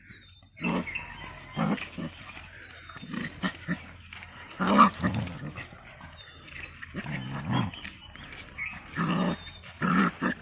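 Puppies growling and barking as they play-fight. The calls come in short bursts after about a second and get louder and faster near the end.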